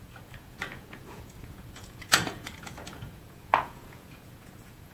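Toy poodle chewing a dental chew: a few sharp crunches about a second and a half apart, the middle one loudest, with fainter clicks between.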